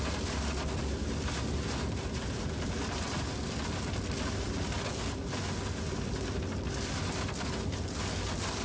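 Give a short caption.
Heavy rain falling on a moving car's roof and windshield over steady tyre and road noise on wet pavement: an even noise with a constant low rumble.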